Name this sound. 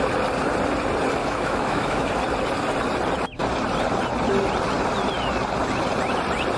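stream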